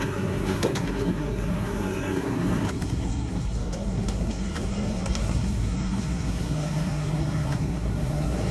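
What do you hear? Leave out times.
Compact loader tractor's engine running steadily.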